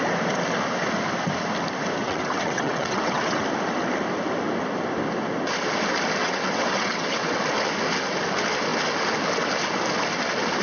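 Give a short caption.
Whitewater pouring over a river weir: a loud, steady rush of churning water.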